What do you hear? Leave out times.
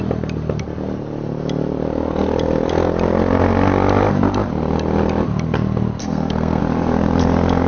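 Bajaj Pulsar 220 motorcycle's single-cylinder engine running under throttle, the revs rising and falling back a few times.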